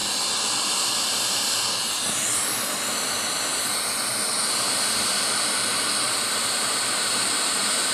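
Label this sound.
hot air station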